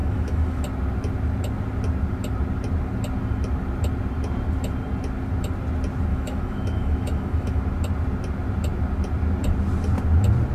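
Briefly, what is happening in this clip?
A car's turn signal ticking steadily inside the cabin of a stopped Waymo Jaguar I-Pace, over a steady low hum.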